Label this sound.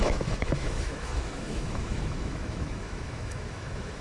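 wind noise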